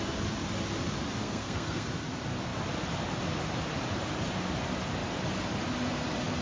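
Katsura River in flood after heavy rain, its swollen, muddy water rushing and churning over rapids in a steady roar.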